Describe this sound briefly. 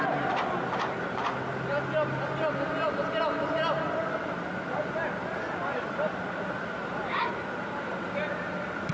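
Scattered shouts and calls from soccer players and people on the sideline, over a faint steady hum.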